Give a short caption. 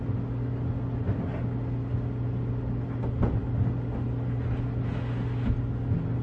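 Household supplies being put away: plastic canisters, jugs and a plastic bag handled and set down on a shelf, giving scattered knocks and rustling clatter.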